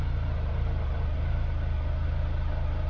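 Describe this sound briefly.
Honda Gold Wing GL1800's flat-six engine running inside an enclosed metal trailer.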